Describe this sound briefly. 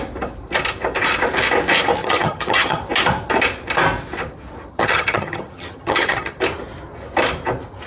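Hand ratchet wrench clicking in short runs of strokes, with small metal clinks, as lock nuts are run onto the transmission crossmember bolts.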